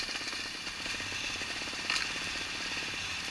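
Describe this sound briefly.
Trials motorcycle engine running as the bike rolls down a loose stone track.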